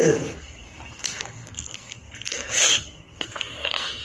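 A man's mouth noises and breathing between read-aloud sentences: soft lip and tongue clicks, with a breathy sound at the start and a sharper in-breath near three seconds in.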